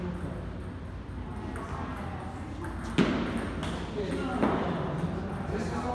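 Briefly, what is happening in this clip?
Table tennis ball clicking off bats and the table during rallies, in spells with pauses between points, over background voices talking.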